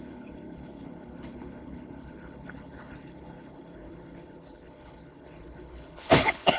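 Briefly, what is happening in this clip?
Insects chirring steadily in the grass, a constant high-pitched buzz.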